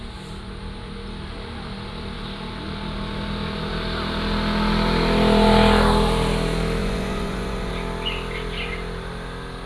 Fuxing Rd., Liuqiu Township - Birds singing
Birds singing, next to school